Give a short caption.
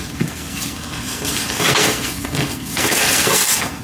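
Sounds of eating a spicy, crispy fried chicken sandwich.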